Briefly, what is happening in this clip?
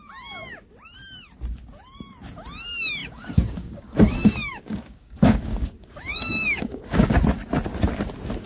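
Domestic cats meowing again and again: many short, high calls, each rising and falling in pitch, coming thick and fast.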